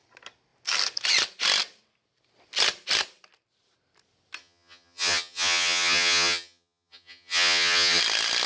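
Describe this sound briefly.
DeWalt 20V cordless impact driver running a socket on bolts in short bursts, about a dozen.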